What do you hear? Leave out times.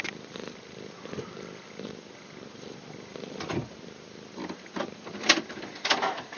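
Domestic cat purring steadily.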